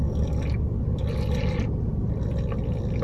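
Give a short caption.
Soft chewing and wet mouth sounds from eating chewy rice cakes and noodles.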